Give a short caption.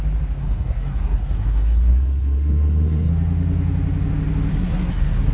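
Dodge Challenger R/T's 5.7-litre HEMI V8 running on the move.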